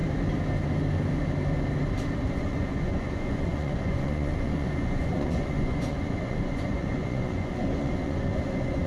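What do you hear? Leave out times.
Light rail tram running, heard from inside the car: a steady low rumble with a faint high whine and a few faint clicks.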